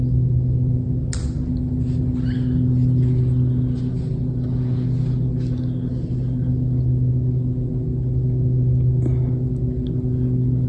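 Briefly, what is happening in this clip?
A steady low hum that slowly swells and fades, with a few faint clicks over it.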